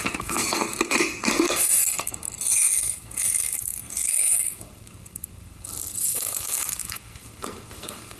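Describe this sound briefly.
Close-up handling of makeup cases and cosmetic tubes: irregular bursts of rustling and scraping as the plastic cases are turned and opened by hand.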